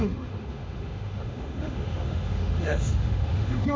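Low, steady vehicle rumble of street traffic in a lull between loud speech, slowly growing louder, with a brief voice about three seconds in.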